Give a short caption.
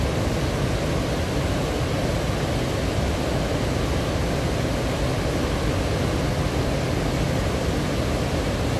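Steady rush of river water pouring over a wide stepped weir.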